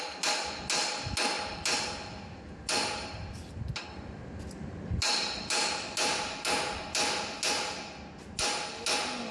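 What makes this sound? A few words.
hammer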